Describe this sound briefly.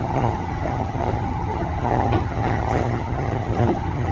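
Electric commuter train running at speed, heard from inside the front car: a steady rumble with the wheels clicking over rail joints now and then.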